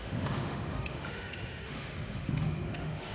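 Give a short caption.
Badminton doubles rally.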